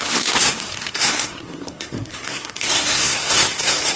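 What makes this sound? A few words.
plastic bag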